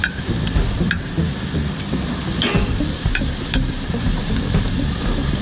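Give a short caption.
Butter-coated broccoli sizzling on hot gas-grill grates as pieces are laid down with metal tongs, with several sharp clicks of the tongs against the grate and plate.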